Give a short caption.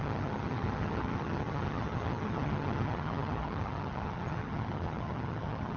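Steady outdoor background rumble and hiss, like distant road traffic.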